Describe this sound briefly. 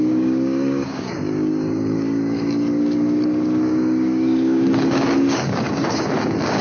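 Hero Splendor Plus motorcycle's 97cc single-cylinder four-stroke engine accelerating hard through the gears.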